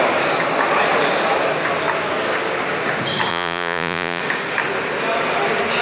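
Table tennis rally: a celluloid ball clicking off rubber paddles and the table top in irregular sharp ticks, with voices murmuring in the background.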